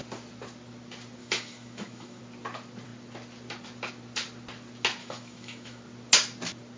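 Flower stick (juggling stick) being practised: irregular sharp clicks and taps as the hand sticks strike the centre stick, one or two a second, with the loudest knock about six seconds in. A faint steady low hum runs underneath.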